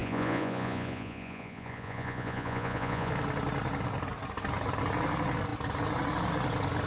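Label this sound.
car engine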